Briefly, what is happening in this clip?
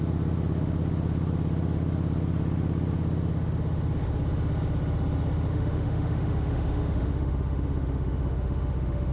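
Kawasaki Vulcan Voyager VN1700's V-twin engine running steadily under way, heard from the rider's seat as a constant low drone mixed with road and wind noise.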